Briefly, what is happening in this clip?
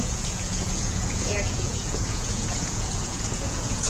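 Low, steady background noise with faint distant voices and a few light clicks.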